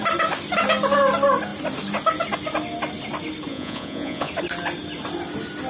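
Bantam chickens clucking with short calls, mostly in a cluster near the start, with a single sharp click about four seconds in.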